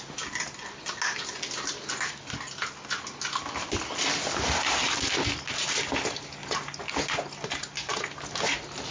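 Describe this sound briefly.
Puppy chewing and crunching a chicken wing held out in tongs.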